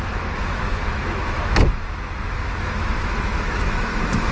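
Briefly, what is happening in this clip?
A BMW 540i's B58 turbocharged inline-six idles with a steady low rumble.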